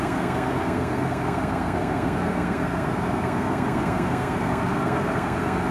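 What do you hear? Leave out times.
1990 Nissan 300ZX Twin Turbo's VG30DETT twin-turbo V6 idling steadily.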